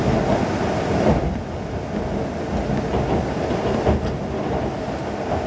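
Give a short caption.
Running noise of an E6 series Komachi shinkansen heard inside the passenger cabin: a steady rumble of wheels on rail.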